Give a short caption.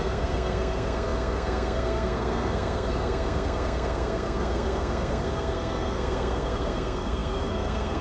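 Turbine tour helicopter in cruise flight, heard from inside the cabin: a steady, loud low rumble of engine and rotors with a constant whine of several high tones on top.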